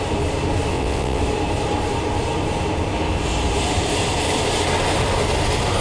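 Steady low rumbling background noise with a faint hum, getting a little louder and brighter about four seconds in.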